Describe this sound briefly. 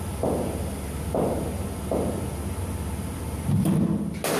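Cricket ball and bat knocks in an indoor net hall.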